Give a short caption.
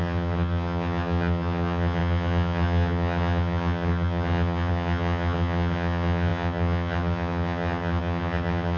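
Motorcycle cruising at a steady highway speed: a constant engine drone mixed with wind rush, with no gear changes or revving.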